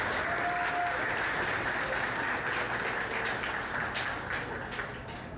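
Guests applauding, with many hands clapping together. The applause dies away about five and a half seconds in.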